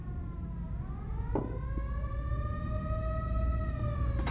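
A siren wailing: its pitch slides down, turns about a second in, rises and then holds high. A few sharp knocks sound over it, the loudest about one and a half seconds in.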